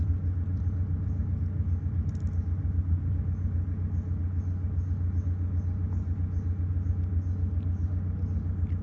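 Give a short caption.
A steady low rumble of machinery or an engine running, with a few faint short crunches of a cat chewing dry kibble.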